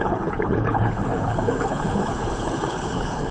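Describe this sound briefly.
Underwater recording of a scuba diver's regulator.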